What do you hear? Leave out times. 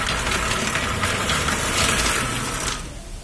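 HO scale model diesel locomotive running along the track.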